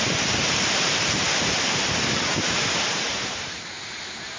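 Rushing floodwater from heavy rain, a dense, steady rush with gusts of wind buffeting the microphone; it drops to a quieter rush about three and a half seconds in.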